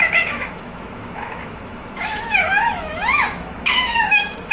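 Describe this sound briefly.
Indian ringneck parakeet calling in a high, squeaky voice.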